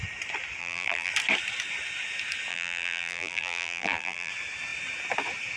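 A few sharp clicks and knocks from an RC monster truck being handled and turned over in the hands, the loudest about a second in and another about three and a half seconds in, over a faint steady hiss.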